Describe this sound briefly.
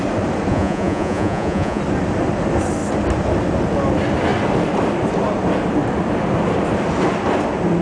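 An R-68 subway car running at speed, heard from inside the front car: a loud, steady rumble of motors and wheels on the rails, with a few brief clanks along the way.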